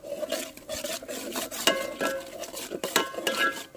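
Metal ladle stirring a thick curry in a metal pot, scraping the bottom and sides with short ringing clinks against the pot, most clearly about two seconds in and again just after three seconds.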